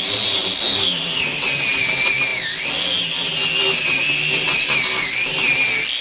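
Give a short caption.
Angle grinder grinding off the rusted T-nuts that hold the cart's wooden bed, its whine dropping in pitch each time it bites under load and climbing back as it frees.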